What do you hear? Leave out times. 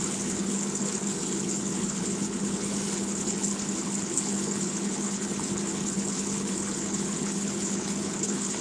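Skillet of pork chops and stir-fry vegetables in sauce sizzling steadily on the stove, an even hiss over a steady low hum.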